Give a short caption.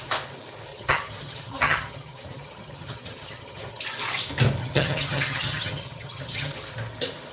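Steady watery hiss with scattered clinks and knocks of pots and utensils.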